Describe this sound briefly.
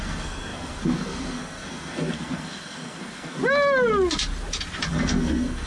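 Wind buffeting the microphone and water moving around the boat.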